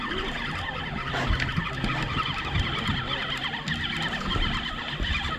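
Boat engine running steadily, a low hum under general noise on the deck.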